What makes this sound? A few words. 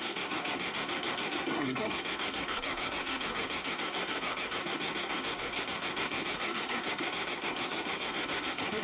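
spirit box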